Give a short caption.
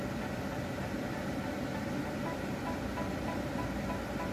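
Car engine idling while stopped, heard inside the cabin: a steady low rumble and hum that does not change.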